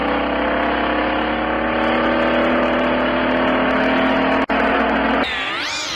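Car engine pulling steadily, its pitch climbing slowly as it accelerates, with a brief dropout about four and a half seconds in. Near the end the pitch swoops sharply up and falls back.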